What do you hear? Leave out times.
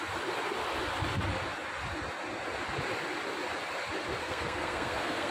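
Sea surf washing against the rocks at the foot of a cliff, a steady rushing noise, with low rumbling from wind buffeting the microphone.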